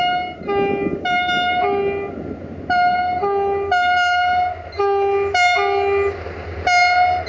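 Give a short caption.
Air horn of CFR GM diesel locomotive 64-1125-5 blown as a rapid, rhythmic string of short toots, switching between a low and a high note like a played tune.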